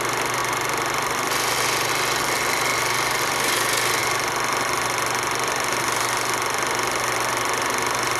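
A couple of clicks, then a steady mechanical whirring over hiss and a low hum.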